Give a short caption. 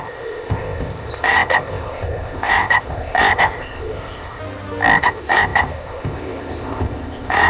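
Frog croaking.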